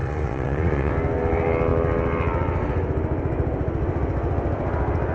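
Motorcycle engine running with a steady low rumble, its pitch swelling slightly and falling back about two seconds in.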